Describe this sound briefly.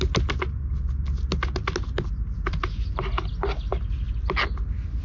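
Knife chopping raw meat into mince on a wooden cutting board.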